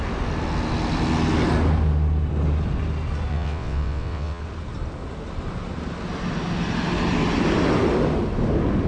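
Motorcycle on the move: an engine running low and steady under wind rushing over the microphone, the wind swelling twice.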